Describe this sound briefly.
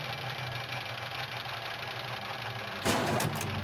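Steady mechanical drone of machinery running, a low hum under a dense rattling haze.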